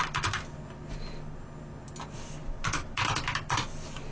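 Typing on a computer keyboard: a quick run of keystrokes at the start and a second run about three seconds in, with a pause between.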